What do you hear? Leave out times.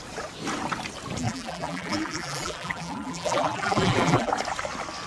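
Cape buffalo drinking and moving through a muddy lagoon.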